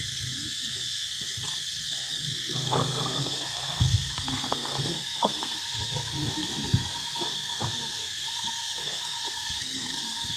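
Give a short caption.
Steady, unbroken chorus of forest insects.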